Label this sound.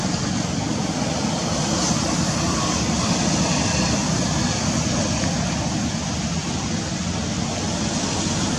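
background noise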